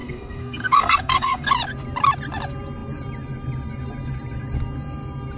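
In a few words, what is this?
human voice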